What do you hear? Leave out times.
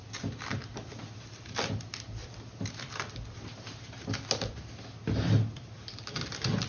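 Monk's cloth being tugged and shifted on the pins of a gripper strip frame: quiet, irregular scratchy rustles and soft taps, with a faint steady low hum underneath.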